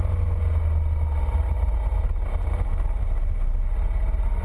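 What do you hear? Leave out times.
BMW R1200RT's flat-twin engine running on the move, its pitch rising and falling with the throttle through the bends. A heavy, steady wind rumble buffets the microphone underneath.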